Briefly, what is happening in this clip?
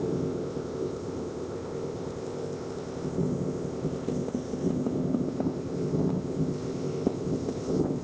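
Motorcycle engine running on the move, heard from the bike itself, mixed with a rushing noise of wind and road.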